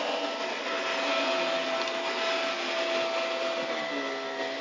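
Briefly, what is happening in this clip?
Dyson DC24 upright vacuum cleaner running steadily, its motor whine held at one pitch.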